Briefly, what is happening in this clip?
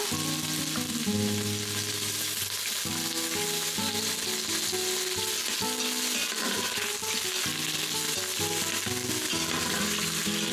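Bell pepper pieces sizzling in hot oil in a stainless steel Instant Pot inner pot while a spatula stirs them.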